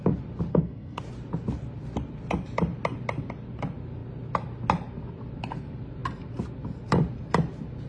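A table knife cutting through a layered dessert in a glass baking dish: irregular clicks and knocks as the blade crunches through crumbled cookie topping and taps and scrapes the glass.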